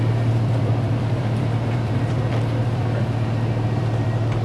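A steady, low engine hum running without change, with a few faint clicks over it.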